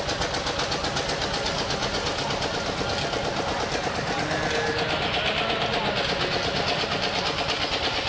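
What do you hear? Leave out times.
Fairground din.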